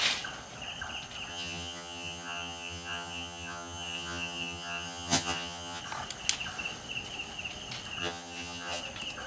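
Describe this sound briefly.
Night insects chirping in a steady, pulsing chorus. Scattered knocks and rustles of walking and handling gear come over it.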